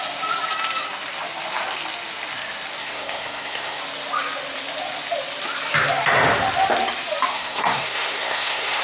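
Chopped onion sizzling in hot oil in a frying pan, a steady hiss. Near two-thirds of the way through, a wooden spatula stirs the onion with a louder scrape, then a shorter one.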